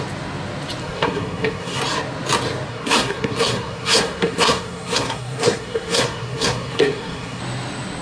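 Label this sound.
scraping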